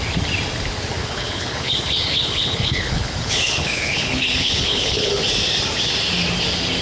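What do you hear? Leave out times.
Animal calls.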